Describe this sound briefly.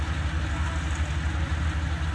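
Combine harvester's diesel engine running steadily under load, a deep even drone with a fast low throb.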